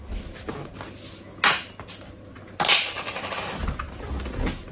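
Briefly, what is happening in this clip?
Kitchen handling sounds: irregular knocks, clicks and clatter of cookware and utensils being moved and set down during cooking, over a steady low hum.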